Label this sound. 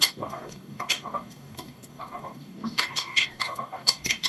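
cutlery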